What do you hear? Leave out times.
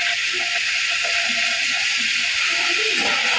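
Chopped potatoes frying in hot oil in a kadai on a gas stove, a steady sizzle.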